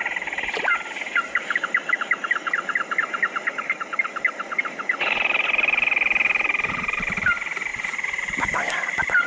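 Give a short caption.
Night-time rice-paddy chorus of insects and frogs, with a steady high buzz.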